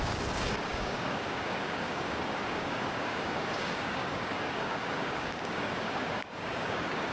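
Steady rush of falling water, with a brief louder surge of noise just after the start and a single sharp click about six seconds in.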